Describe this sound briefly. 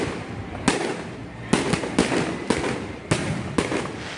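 Fireworks display.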